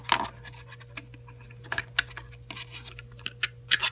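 Small hard-plastic clicks and scrapes, irregular, as a Figma action figure and its clear plastic stand arm are handled and the stand's joint is pushed into the figure's back, over a steady low hum.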